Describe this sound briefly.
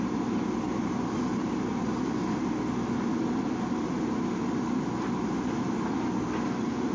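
JCB backhoe loader's diesel engine running steadily as the backhoe arm digs and dumps soil, a constant drone, with a few faint clicks.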